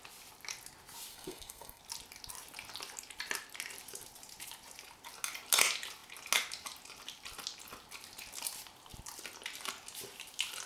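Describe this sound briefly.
Weimaraner puppy chewing a raw chicken wing held in a hand: irregular wet crunching and smacking.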